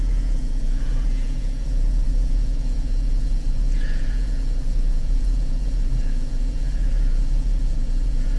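2013 Chevrolet Camaro's engine idling steadily, heard from inside the cabin as a low, even hum.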